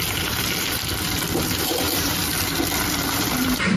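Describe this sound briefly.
Silicone spatula stirring hot, thick chicken gravy in an earthen clay handi: soft scrapes and squelches against the pot over a steady hiss.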